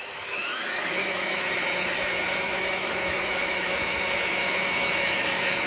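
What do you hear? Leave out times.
Handheld electric paddle mixer churning a tub of hemp hurd, lime and water for hempcrete.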